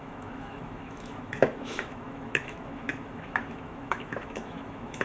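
Forks clicking and scraping against salad bowls during eating: irregular sharp clicks, roughly two a second, starting a little under one and a half seconds in.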